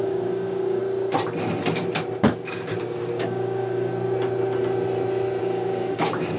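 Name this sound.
trap machine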